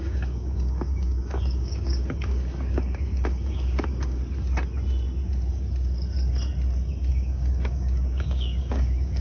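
Yamaha sport motorcycle's engine idling steadily just after a cold start, with a few bird chirps.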